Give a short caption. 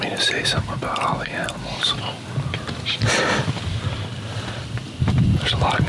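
Hushed whispering, with small rustles and clicks in between.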